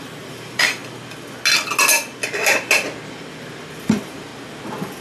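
Metal jar lid clinking and scraping against a glass jar in a few quick bursts as it is put on and screwed down, then a single dull knock a little after three and a half seconds in as the filled jar is set on the counter.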